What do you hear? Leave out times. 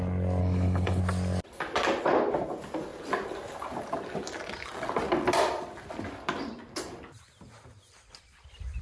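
A young elephant calf suckling from a milk bottle.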